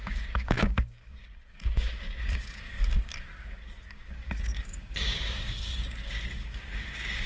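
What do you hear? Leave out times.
Strong wind buffeting the microphone: a steady low rumble with gusting hiss.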